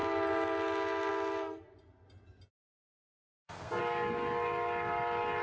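Nathan K5LA five-chime air horn on an Amtrak Budd Metroliner cab car, sounding a chord of several notes: one blast of about two seconds over the low rumble of the train, then after a second of silence a second blast of about two seconds.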